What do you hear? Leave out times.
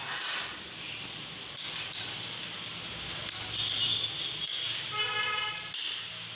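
Metal spatula clanking and scraping against a steel kadai as okra is stirred.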